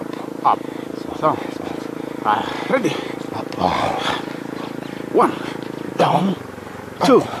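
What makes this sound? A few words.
human voice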